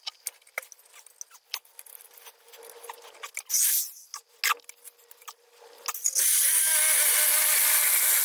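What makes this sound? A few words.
reciprocating saw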